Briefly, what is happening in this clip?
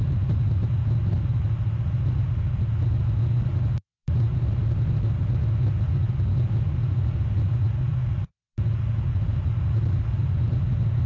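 Low, steady rumble of a cruise ship's engines passing in the night.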